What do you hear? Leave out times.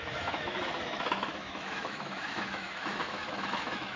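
Cordless drill running while driving screws through the door closer's mounting bracket into the aluminium door frame. The motor runs steadily.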